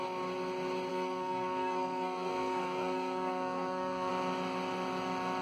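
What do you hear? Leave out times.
Maslow CNC router running steadily while its bit cuts a slot through plywood.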